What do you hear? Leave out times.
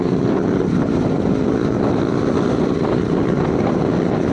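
Honda scooter's single-cylinder engine running as the scooter pulls away from a stop and picks up speed.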